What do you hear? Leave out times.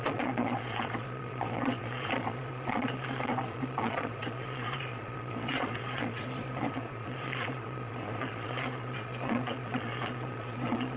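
Sewer inspection camera being pushed along a drain pipe: irregular clicks and knocks from the camera head and push cable over a steady electrical hum.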